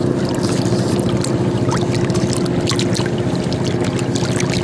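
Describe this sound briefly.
Steady drone of a motor running, with water trickling and lapping at a mud bank and small scattered clicks.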